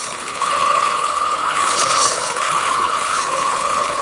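Electric motor and gearbox of a 1/10-scale D1RC D110 Defender RC crawler whining under load as it climbs a steep ramp, one slightly wavering whine that gets louder about half a second in.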